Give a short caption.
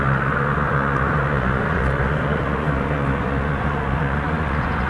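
Jet engines of an Airbus airliner running at low power on the ground.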